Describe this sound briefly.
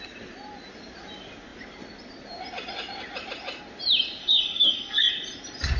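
Several birds calling faintly.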